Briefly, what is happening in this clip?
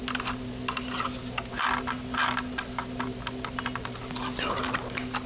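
Fingers and nails tapping, clicking and handling a small plastic model car close to the microphone: many quick, light, irregular clicks.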